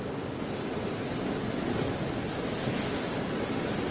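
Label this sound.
ocean waves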